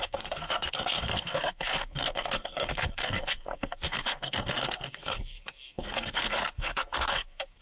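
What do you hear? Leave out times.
A furry animal nosing and rubbing against a trail camera right at its microphone: dense, irregular scraping, knocking and rustling of fur and body against the camera housing.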